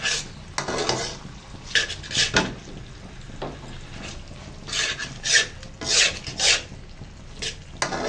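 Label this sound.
spatula scraping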